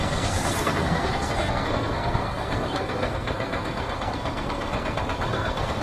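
Motorcycle engine running at low speed in stop-and-go city traffic, with street noise around it. Near the end a vehicle horn honks once, briefly and loudly.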